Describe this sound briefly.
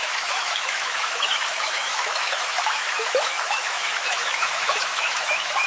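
Water flowing and trickling steadily in a stream.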